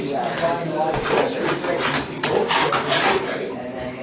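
A person drinking tonic water from a can: a few irregular sips and gulps, with low voices in the background.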